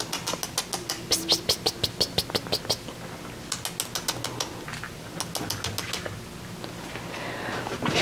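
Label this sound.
clicking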